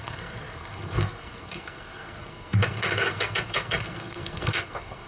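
A flat scraper pulled over a cold wax painting on paper, taking off excess wax: a couple of faint knocks, then a sharp knock about halfway through followed by a run of scratchy clicks for about two seconds.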